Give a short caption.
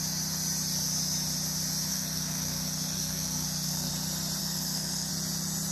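Honda petrol engine of a Norwood portable bandsaw mill running steadily at full throttle while the blade cuts through a large log.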